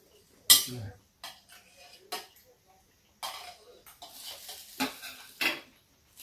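Metal chopsticks clinking and scraping against a stainless steel dish and tray while pieces of boiled octopus are picked up, a series of separate sharp clicks with the loudest clink about half a second in.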